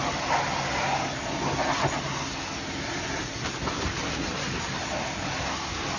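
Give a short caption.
High-pressure washer jet through a 25-degree nozzle hissing steadily as it blasts water onto a motorbike's wheel and underside. The washer's electric motor hums low underneath and runs only while the trigger is held.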